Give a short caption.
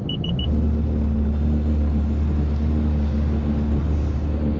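Yamaha FX HO WaveRunner jet ski engine running under way across the water, with hull and spray noise.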